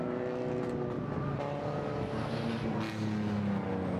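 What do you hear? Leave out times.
Several race cars going through a corner one after another, their engines overlapping and rising and falling in pitch as they slow for the turn and accelerate away.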